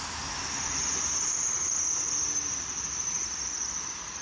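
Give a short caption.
Road traffic passing at speed: cars, SUVs and pickup trucks go by one after another, their tyre and engine noise swelling and fading with each pass.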